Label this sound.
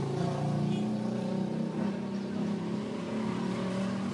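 engine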